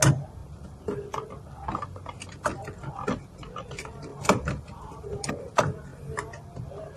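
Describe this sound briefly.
Scattered light clicks and knocks of hands working on a semi-automatic washing machine's drain parts after clearing the blockage. A faint low hum sounds underneath.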